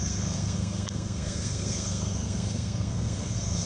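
Steady low rumble of a motor running, with a single sharp click about a second in and a couple of faint high hissing swells.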